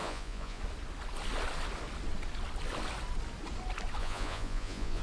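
Wind buffeting the microphone: a loud, low rumble that swells and drops in gusts.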